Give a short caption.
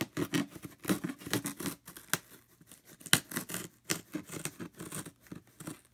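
Hands scraping and rubbing over a corrugated cardboard shipping box in several stretches of rapid scratching with short pauses between, ending with a blade cutting along the packing tape.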